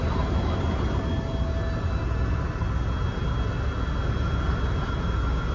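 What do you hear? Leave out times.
Airbus EC130 helicopter in flight, heard from inside the cabin: a loud, steady rotor and turbine rumble, deepest at the bottom, with faint thin whine tones above that come and go.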